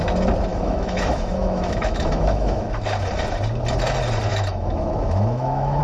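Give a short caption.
Rallycross car's engine heard from inside the cockpit, its pitch rising and falling repeatedly as the driver accelerates, lifts and shifts through the corners.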